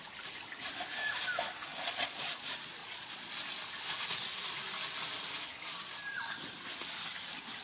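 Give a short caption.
Plastic bag crinkling and rustling as gear is packed into a backpack, with a bird giving three short calls in the background.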